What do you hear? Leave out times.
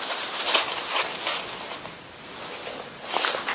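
Denim jeans being handled.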